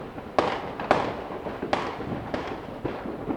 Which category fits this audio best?
Soundscapes > Urban